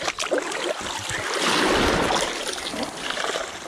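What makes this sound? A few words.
water splashing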